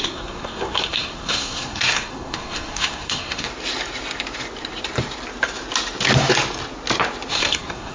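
Irregular clicks and taps of hand tools and small metal parts being handled on a workbench, with a louder clatter about five and a half seconds in.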